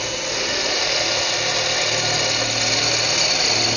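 Cordless drill running steadily with a high-pitched whine as it bores a pin hole through annealed saw-blade steel, sized for 1/8 inch brazing-rod handle pins.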